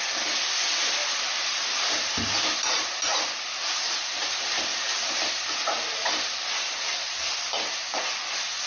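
Chopped tomatoes and green chillies sizzling in an aluminium kadai while a metal slotted spoon stirs and scrapes through them, with two sharp clinks of the spoon on the pan about three seconds in.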